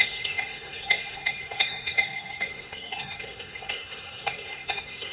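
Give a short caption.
Swiss cowbells worn by a herd of grazing cows ring irregularly, with several bells of different pitch clanking and overlapping as the animals move.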